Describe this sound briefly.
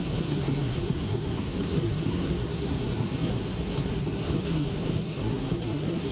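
Steady roar of a Boeing 757's jet engines and rushing air, heard from a window seat in the cabin during the descent to land, with a steady low hum under it.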